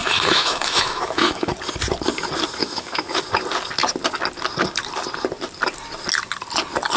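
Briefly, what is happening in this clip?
Crisp fried-chicken breading (KFC Extra Crispy) crunching as it is bitten, chewed and pulled apart close to the microphone.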